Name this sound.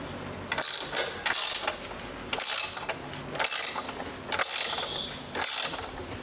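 ratchet wrench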